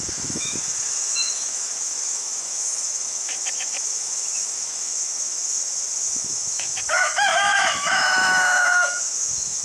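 Rooster crowing once, about six and a half seconds in: a crow of roughly two seconds, a few short notes and then a long held final note. A steady high-pitched hiss runs underneath.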